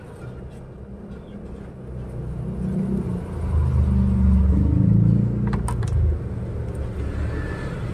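A low vehicle engine rumble that swells to its loudest about four and a half seconds in and then eases off, like a motor vehicle passing by. A few sharp clicks come near the middle.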